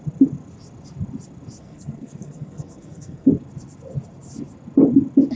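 Marker squeaking in many short strokes on a whiteboard as a word is written out, with a few soft low thuds about three and a half and four and a half seconds in.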